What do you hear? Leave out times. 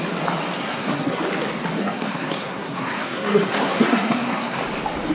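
Sea water lapping and splashing around a kayak, with the small splashes of paddle strokes.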